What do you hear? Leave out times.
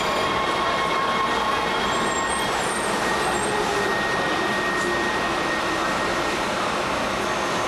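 Washington Metro train pulling in along the platform and slowing to a stop, with steady rolling rail noise.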